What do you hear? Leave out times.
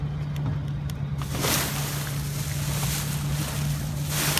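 Plastic bags rustling and crinkling in several short bursts as bags of goods are handled, over a continuous low steady hum like an idling engine.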